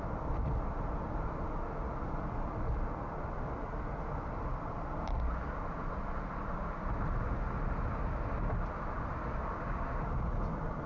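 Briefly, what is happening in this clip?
Car driving in city traffic: a steady rumble of engine and tyre noise.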